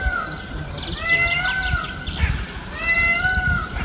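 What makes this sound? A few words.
animal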